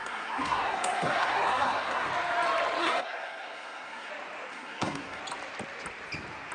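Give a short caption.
Table tennis rally: the ball clicks sharply off the rackets and the table in quick succession.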